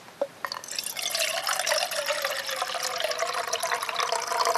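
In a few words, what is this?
pouring water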